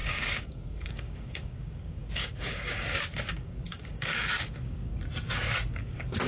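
A cardboard parcel being handled and opened by hand: irregular scrapes, taps and rustles of the box and its packaging, louder near the end.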